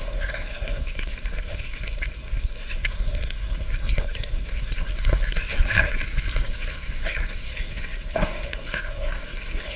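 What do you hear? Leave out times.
Muffled underwater sound picked up by a GoPro in its waterproof housing while scuba diving: a steady wash of water noise with stretches of bubbling from the diver's exhaled breath and scattered short clicks and knocks.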